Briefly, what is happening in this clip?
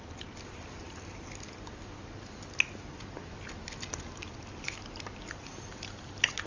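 Close-miked eating: scattered short mouth clicks, smacks and chewing, with small plastic snack cups and a plastic spoon clicking as they are opened and eaten from. The sounds come in small clusters.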